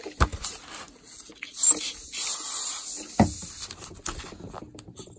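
Rebuilt Linhai ATV water pump under a compressed-air leak test: a couple of knocks as it is handled, and a hiss lasting about a second, two seconds in. Faint crackling of soap foam follows while the new mechanical seal is checked for leaks.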